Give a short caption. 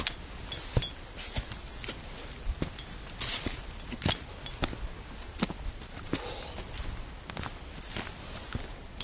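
Irregular footsteps and rustling of someone walking a rocky, leaf-covered mountain path, many short uneven clicks over a steady hiss.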